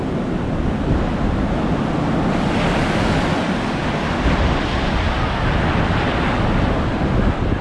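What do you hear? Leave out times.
Ocean surf washing onto a sandy beach, with wind buffeting the microphone in a low rumble.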